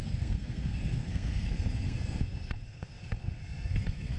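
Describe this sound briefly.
Steady low rumble and clatter of a large-scale garden model railway wagon's wheels rolling over the track, heard through a camera riding on the wagon itself.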